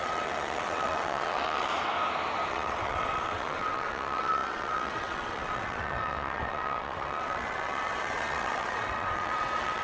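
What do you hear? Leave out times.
Boeing 767-300ER turbofan engine spooling up during pushback.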